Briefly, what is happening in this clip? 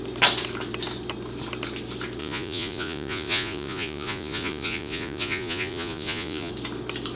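A corgi lapping and chewing wet spinach soup and chicken meatloaf off a plate: a continuous run of wet licking and smacking clicks.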